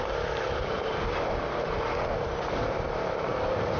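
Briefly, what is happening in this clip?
Skateboard wheels rolling over a smooth concrete floor.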